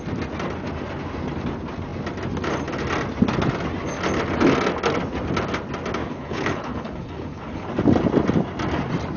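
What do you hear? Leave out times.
Pickup truck driving on a rough dirt track, with wind buffeting the microphone in the open truck bed and a continual run of knocks and rattles from the bumpy ride.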